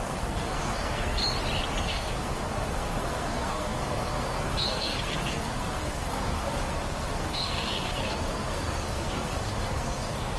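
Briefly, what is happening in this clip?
Outdoor ambience: steady background noise.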